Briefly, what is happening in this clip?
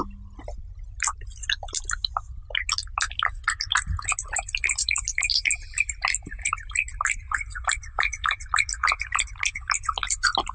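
Cat chewing and licking raw beef close to the microphone: rapid wet smacking and clicking.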